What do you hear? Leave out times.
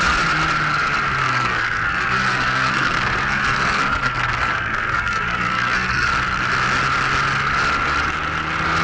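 Swissauto 250 cc four-stroke kart engine at racing revs, heard onboard. Its pitch climbs on the straights and drops under braking for corners several times.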